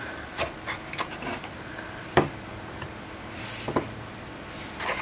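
Cardboard and paper pieces handled on a table: a few soft taps and clicks, the sharpest about halfway through, with short rustling and sliding between them.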